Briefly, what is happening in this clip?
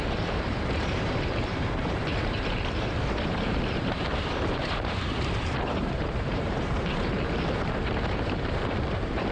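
Motorcycle riding at steady road speed: loud, steady wind rumble on the microphone over the engine and tyre noise.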